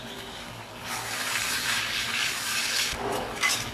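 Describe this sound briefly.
Cooked basmati rice being spooned into a steel wok of stir-fried vegetables: scattered clinks and knocks of the spoon against the wok and pot.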